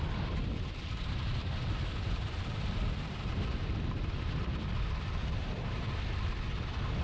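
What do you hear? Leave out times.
Wind buffeting the microphone of a pole-held camera on a skier moving downhill, a steady low rumble, with the hiss of skis running over groomed snow.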